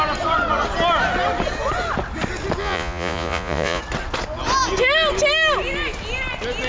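Several voices shouting and calling out at once in short, arching calls, loudest about five seconds in. A single sharp knock cuts through about three and a half seconds in.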